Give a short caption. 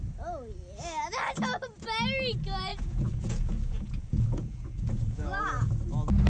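Boat under way on open water.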